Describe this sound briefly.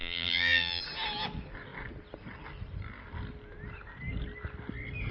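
KuneKune pigs and piglets grunting and squealing as they trot along.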